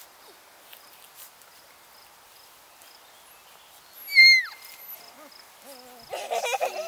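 Four-week-old golden retriever puppies vocalizing: one loud, high-pitched yelp that drops in pitch at its end about four seconds in, then a harsher, lower run of squeals shortly before the end.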